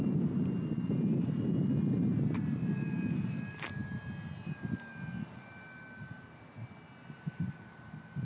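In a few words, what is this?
RC plane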